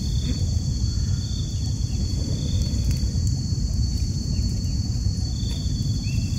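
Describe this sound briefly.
Forest insects trilling, a steady high buzz, with short high chirps repeating in runs of a few at a time, over a constant low rumble of outdoor noise.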